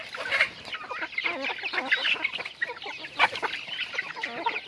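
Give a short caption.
A flock of chickens clucking while feeding: many short calls overlapping in a continuous chatter.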